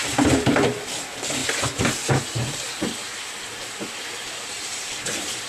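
A wooden chopping board knocks and clatters as it is handled and set down on a tiled counter, with a few more single knocks over the next couple of seconds. Water from a kitchen tap runs throughout as chicken parts are rinsed in the sink.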